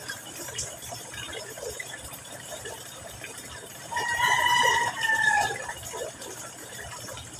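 Thin stream of water from a garden hose splashing steadily into a small pond. About three and a half seconds in, a loud drawn-out call lasting about a second and a half and dropping in pitch at its end rises above the splashing.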